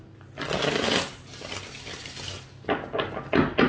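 A tarot deck being shuffled by hand: a soft rustle of cards sliding about half a second in, then a quick run of sharp card slaps and clicks near the end.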